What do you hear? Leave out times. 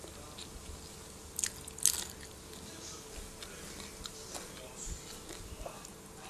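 Someone biting and chewing fried tofu, with scattered crunches from the crisp fried crust.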